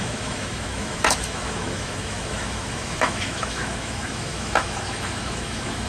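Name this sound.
marbles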